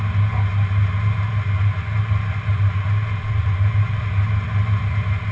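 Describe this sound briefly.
1994 Ford Bronco's engine running steadily at low speed as the truck crawls through brush, a constant low rumble heard from underneath the vehicle.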